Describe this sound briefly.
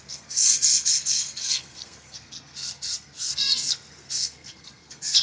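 A flock of caged pet finches, zebra finches among them, chirping and calling: many short high chirps and beeps.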